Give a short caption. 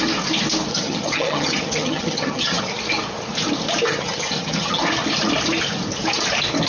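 Kitchen tap running into the sink as hands are washed with soap under it, with small irregular splashes of water.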